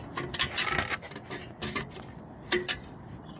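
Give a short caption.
Metal street-lantern housing being handled and its hinged cover swung shut: a run of metallic clicks, knocks and scrapes.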